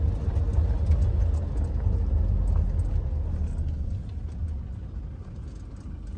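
Road and engine rumble of a moving car heard from inside its cabin, deep and steady, easing off gradually over the last few seconds.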